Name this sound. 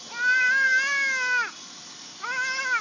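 voice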